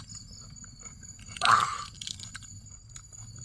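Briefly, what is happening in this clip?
Close-up chewing and crunching of food by people eating.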